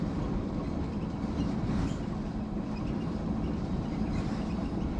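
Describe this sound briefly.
The Cummins ISL9 inline-six diesel of a 2015 Gillig Low Floor bus idling steadily at a stop.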